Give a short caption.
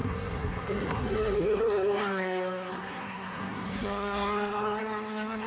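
Rally cars driven hard along a tarmac stage, their engines revving up through the gears, the pitch climbing and dropping back at each shift.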